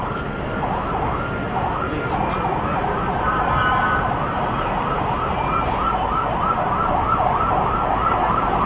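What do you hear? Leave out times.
Emergency vehicle siren in a fast yelp.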